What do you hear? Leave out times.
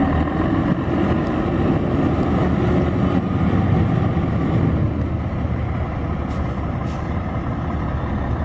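Detroit Diesel Series 60 14.0-litre inline-six diesel of a Freightliner Columbia semi tractor, running steadily and loudly, with its pitch shifting a few times as it is worked.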